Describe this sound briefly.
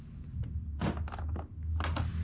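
Metal draw latches on a hard-shell trombone case being flipped open: a few sharp metallic clicks and snaps.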